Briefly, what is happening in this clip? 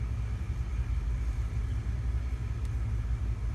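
Steady low background rumble with a faint steady hum of machinery above it.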